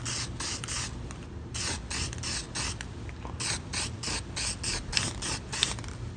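Aerosol spray-paint can hissing out black paint in short puffs, about three a second, in three runs with brief pauses between them: light coats being laid on a clear RC truck body.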